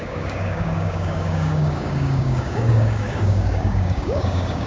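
Road traffic with a fire engine approaching: a low engine note glides down in pitch, then a heavy engine holds a steady low running note, with a short rising squeak about four seconds in.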